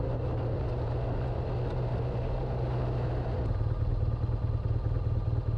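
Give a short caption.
BMW GS Adventure motorcycle engine running at a steady cruise, with wind and tyre noise from the gravel road.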